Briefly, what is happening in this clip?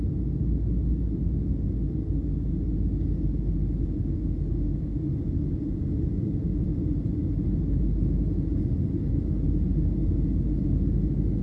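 Steady cabin noise of a Boeing 737-800 in flight: a deep, even rumble of its CFM56 turbofan engines and the airflow over the fuselage, heard from inside the cabin.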